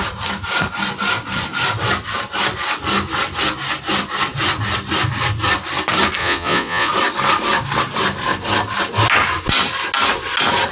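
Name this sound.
hand saw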